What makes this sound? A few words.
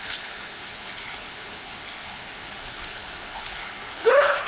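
dog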